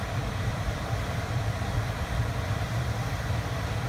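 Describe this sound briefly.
JR Freight EF210 electric locomotive standing with a steady low hum.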